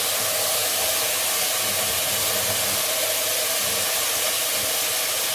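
Steady sizzling of chopped onion, leek and other vegetables sautéing in oil in a pot.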